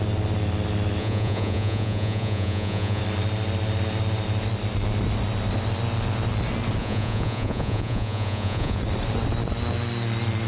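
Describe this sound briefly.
3DR Y6 coaxial hexacopter's electric motors and 15-inch propellers droning, heard from the GoPro on board, with a thin high whine over the top and the pitch shifting a little as the craft manoeuvres.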